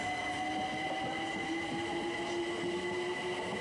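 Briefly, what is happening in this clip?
London Overground class 378 electric multiple unit on the move, its traction motors whining in a slow upward glide as it gathers speed. A steady high tone and the rumble of the train sit beneath the whine.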